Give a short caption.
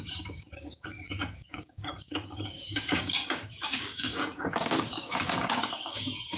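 Hand-work noise inside a washing machine's base as its motor is unbolted and pulled out.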